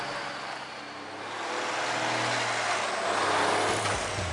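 Diesel engine of a Peterbilt semi tractor driving past up close on gravel, pitch rising as it pulls. It grows louder to a peak about three to four seconds in as it goes by.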